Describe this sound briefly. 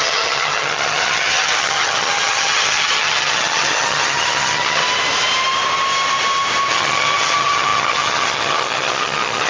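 Airbus A330 twin jet engines running close by.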